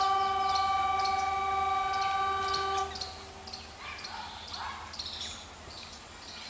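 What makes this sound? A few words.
train horn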